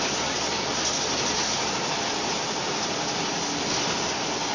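Interior sound of a Scania L94UB Wright Solar single-deck bus under way: the engine running and road noise, steady, with a few brief rattles from the body and fittings.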